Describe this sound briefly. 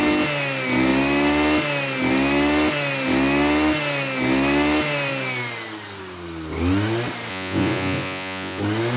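Mitsubishi TL33 brush cutter's 33cc two-stroke engine (36 mm bore) being revved and let back down again and again.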